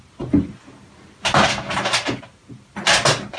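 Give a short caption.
Tools being handled on a workbench.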